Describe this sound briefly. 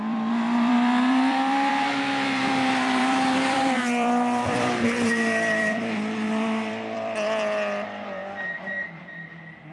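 Citroën C2 rally car at speed on a stage.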